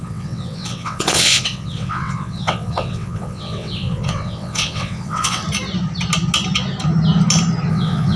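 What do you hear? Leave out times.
Scattered metallic clicks and clinks of a screwdriver and pliers working screws on an amplifier's aluminium heatsink bracket.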